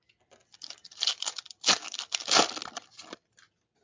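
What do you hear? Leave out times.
Wrapper of a pack of football trading cards being torn open and crinkled by hand.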